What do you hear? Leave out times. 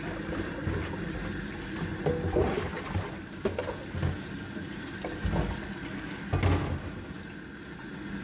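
Kitchen tap running steadily into a plastic basin of water in a stainless steel sink while salted fish is rinsed by hand under the stream, with a few short knocks.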